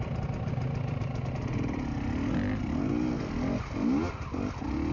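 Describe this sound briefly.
Enduro dirt bike engines running over rough ground.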